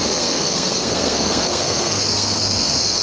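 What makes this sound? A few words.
river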